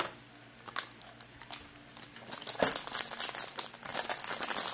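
Clear plastic packaging crinkling and crackling as hands pull and twist at it, trying to get it open. The crackles are sparse at first and come thick and fast over the second half.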